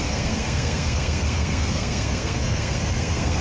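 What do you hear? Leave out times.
Steady rush of running water: an even hiss over a low rumble.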